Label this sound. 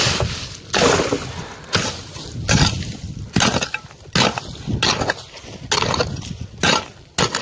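pickaxe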